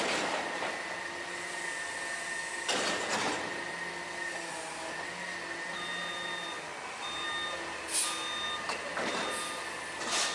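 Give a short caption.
Front-loader garbage truck's CNG engine revving to power the hydraulic forks as they lift a dumpster over the cab and empty it into the hopper. Several bangs and crashes come as the trash drops and the steel container is shaken.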